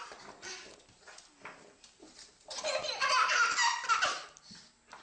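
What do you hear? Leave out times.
Baby laughing in short bursts.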